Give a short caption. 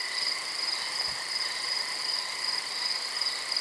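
A steady night chorus of crickets, a high pulsing trill over a lower continuous one.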